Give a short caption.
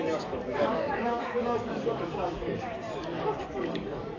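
Chatter of several people talking at once, overlapping conversation in which no single voice stands out.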